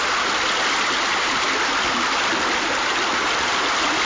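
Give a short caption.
Loud, steady rush of splashing water from pool fountains and water features.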